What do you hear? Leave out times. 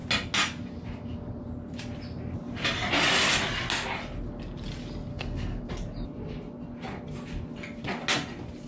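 Metal clinks and clanks from steel rods being fitted and bent in a homemade lever-type rod bender clamped in a bench vise.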